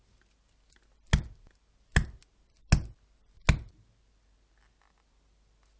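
Mallet blows on a leather stitching chisel (oblique pricking iron) driving it through 1.2 mm leather into the plastic board beneath: one light tap, then four hard sharp knocks about a second apart, each with a dull thud.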